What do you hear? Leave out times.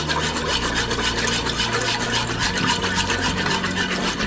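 A utensil stirring briskly in a thin roux-and-water soup base in a Cuisinart stainless steel pot, scraping and swishing against the metal in quick, even strokes.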